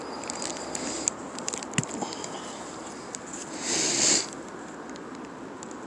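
Fingers handling a small clear plastic bag and tiny plastic doll accessories: light scattered clicks and crinkles, then a brief louder rustle about four seconds in.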